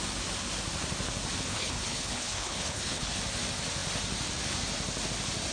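Compact bike-lane mini street sweeper running with its rotating brooms scrubbing the lane: a loud steady hiss over a low engine rumble.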